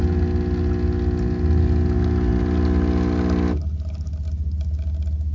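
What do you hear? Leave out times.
DeLonghi Magnifica super-automatic espresso machine brewing an espresso shot.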